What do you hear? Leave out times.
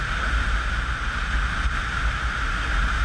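Steady wind rush on a moving motorcycle at highway speed, with low buffeting on the microphone and the bike's engine and road noise mixed in.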